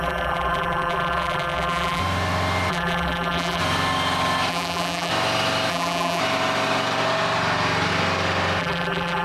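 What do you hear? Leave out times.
Oshkosh M977 HEMTT truck's Detroit Diesel V8 running steadily at idle, with a steady high whine over the engine hum.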